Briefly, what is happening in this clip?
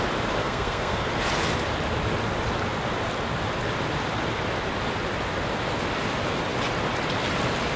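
Sea surf washing against a rocky shore, a steady rushing hiss.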